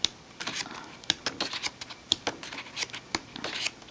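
Sheets of patterned scrapbook paper being handled and turned over by hand: scattered crisp rustles and light ticks of paper, irregular and fairly quiet.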